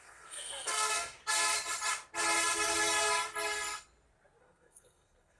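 A vehicle horn honking several times in quick succession, one steady pitch per blast, the longest blast lasting about a second, near the middle of the clip.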